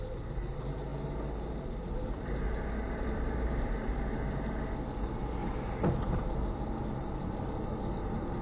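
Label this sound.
car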